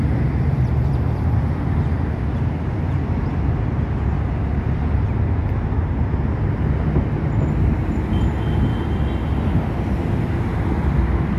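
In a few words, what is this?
road traffic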